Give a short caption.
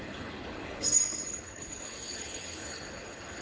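Intermodal freight train's cars rolling past, a steady rumble of wheels on rail.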